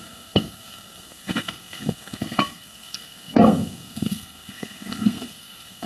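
Metal clanks and scraping as the sliding jaw of an old bench vise is pulled out of the vise body, with one loud clank a little over three seconds in.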